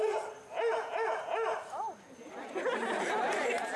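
A group of voices giving a rhythmic, bark-like Greek-organization call: a held note, then short rising-and-falling shouts about three a second. Mixed crowd noise follows for the last couple of seconds.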